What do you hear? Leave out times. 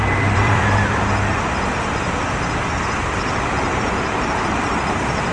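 Road traffic noise: vehicles running past.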